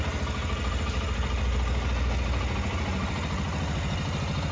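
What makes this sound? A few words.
motorcycle engine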